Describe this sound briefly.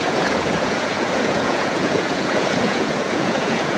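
Steady rush of a fast-flowing river running in choppy standing waves over the shallows.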